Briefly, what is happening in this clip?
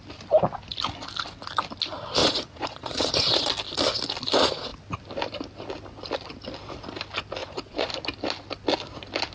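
A person biting and chewing sauced chicken feet: wet smacking with many quick, irregular crunchy clicks of skin and cartilage.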